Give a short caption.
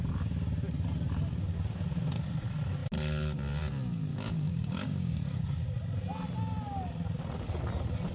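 Sport quad's engine revving hard over and over, its pitch rising and falling, as the quad sits stuck in deep mud with its rear wheels spinning.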